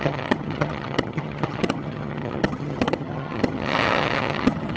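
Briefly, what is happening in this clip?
Aerial firework shells bursting: sharp bangs at irregular intervals.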